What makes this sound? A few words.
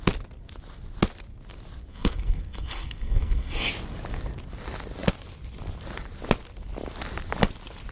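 avalanche shovel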